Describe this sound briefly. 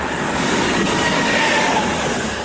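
ЭП20 electric locomotive and its double-deck passenger cars passing at speed, a continuous rumble and clatter of wheels on rail with some high wheel squeal.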